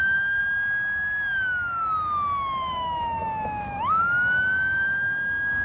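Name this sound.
siren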